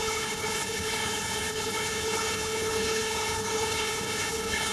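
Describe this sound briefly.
CNC router spindle running with a steady whine while its bit carves a relief pattern into a wooden panel, with the hiss of the cutting wood under it.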